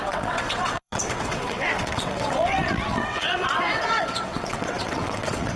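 Footballers shouting and calling to each other on an outdoor pitch, mixed with sharp knocks of the ball being kicked and footsteps. The sound cuts out completely for a moment about half a second in.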